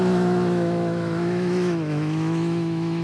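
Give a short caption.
Can-Am Maverick X3 side-by-side's turbocharged three-cylinder engine revving up and down while the machine slides in circles on snowy ice.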